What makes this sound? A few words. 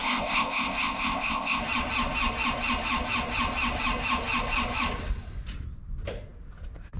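skid steer engine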